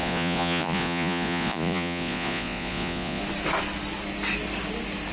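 Whirlpool front-loading washing machine running while it takes in water: a steady hum with several sharp knocks and clunks, the loudest about one and a half seconds in.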